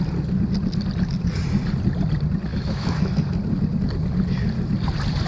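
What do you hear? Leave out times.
Small outboard motor running steadily as the inflatable boat trolls, with wind on the microphone.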